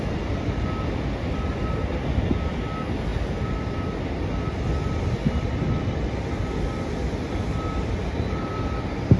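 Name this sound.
reversing alarm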